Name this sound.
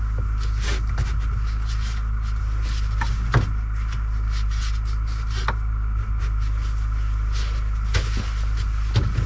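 miter saw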